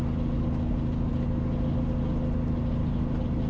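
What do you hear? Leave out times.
Tractor-trailer's diesel engine droning steadily under way, with road rumble.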